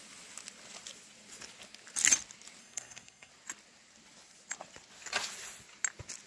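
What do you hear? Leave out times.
Scattered short rustles and scrapes from grain being handled on a plastic sheet and a shovel working dry earth.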